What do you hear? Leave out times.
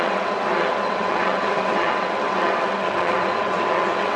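Geminis GE 650 heavy engine lathe running under power, a steady mechanical whir from its geared headstock drive.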